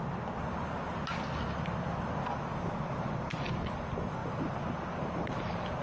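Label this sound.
softball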